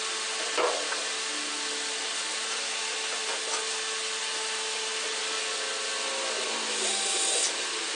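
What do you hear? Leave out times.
Steady hum of a box fan with a few sharp knocks.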